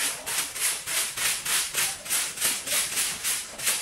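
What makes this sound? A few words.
broom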